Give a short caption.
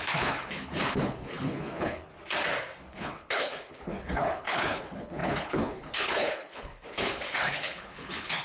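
Old wooden floorboards being pried and broken up with hand tools.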